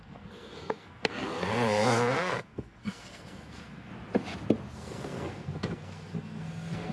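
A person climbing into a car's bucket seat. There are several sharp clicks and knocks, and a long wavering low squeak of about a second near one and a half seconds in, as the seat takes his weight.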